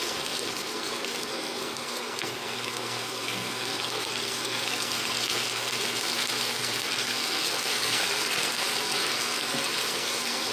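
Marinated pork belly pieces sizzling steadily in oil in a nonstick frying pan as they brown, with one sharp click of wooden chopsticks about two and a half seconds in.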